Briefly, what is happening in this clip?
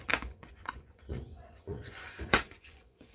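Hands handling a cardboard body-splash box, scattered taps and scrapes of card with a few sharper clicks as it is turned and opened.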